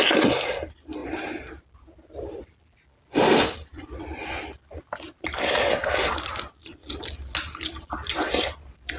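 Close-miked eating by hand: a loud wet slurp as fingers full of soft dhido and oily mutton fat curry are pushed into the mouth, another about three and a half seconds in, then a run of wet smacking, chewing and finger-sucking.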